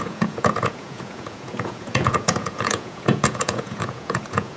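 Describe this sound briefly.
Lock pick working the pins of a CES euro cylinder: irregular, light metallic clicks and ticks in short clusters as a deep hook lifts the pins under tension from a wrench turning the plug clockwise.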